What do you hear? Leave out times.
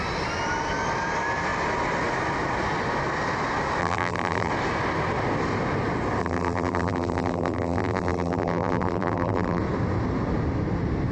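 Airbus A320 jet engines running as it rolls down a wet runway, a steady rush of engine noise and spray.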